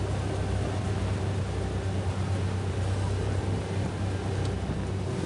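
Speedboat engine running at speed, a steady low drone, mixed with the rush of the churning wake and wind.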